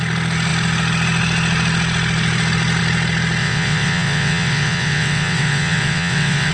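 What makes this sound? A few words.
engine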